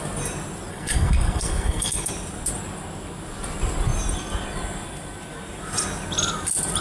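Bangles clinking lightly now and then as the hands handle grass stalks, with soft rustling: about half a dozen short clinks spread over several seconds, over a faint outdoor background.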